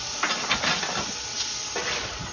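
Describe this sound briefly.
Steam hissing continuously in the cab of steam locomotive No. 475, with occasional short knocks.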